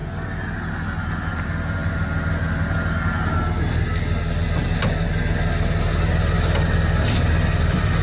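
Electric trailer winch winding in its cable and pulling a non-running car toward the trailer ramp, over a steady low engine hum, growing louder. A sharp click comes about four and a half seconds in.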